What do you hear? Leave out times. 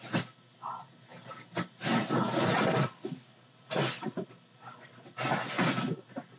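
Dogs barking at trespassers in about five separate bursts.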